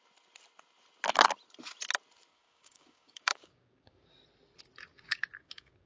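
Eggs being cracked open and emptied into a plastic mixing bowl one after another: a run of sharp shell cracks and clicks, the loudest about one and a half seconds in, with a second cluster of cracks just before the last egg drops in.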